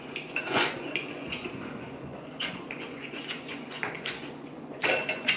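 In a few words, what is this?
eating noodles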